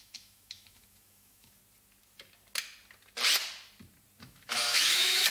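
Cordless drill-driver driving a sealant-coated screw back into a Brose e-bike motor's ECU cover: a few light clicks, a short burst from the driver about three seconds in, then about a second of the driver running before it tapers off.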